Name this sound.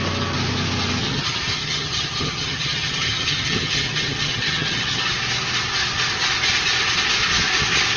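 miniature train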